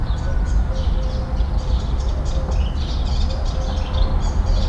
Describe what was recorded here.
every morning aproximatelly at 7:00 we hear the church bells ringing